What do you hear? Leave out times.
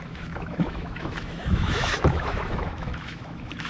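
Water splashing and slapping against a kayak's hull and paddle splashes as it moves across choppy water, with gusts of wind buffeting the microphone.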